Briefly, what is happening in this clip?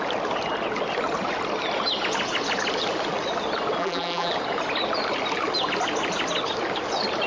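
Stream water flowing and splashing over stones, a steady even rush with constant small splashes.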